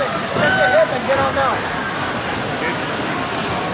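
Indistinct voices in a large hall, clearest in the first two seconds, then only the steady background noise of the room.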